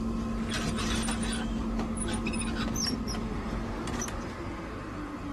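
Inside a Tosaden streetcar: a steady low electrical hum, with a scatter of short high-pitched squeaks about a second in and again around three and four seconds in.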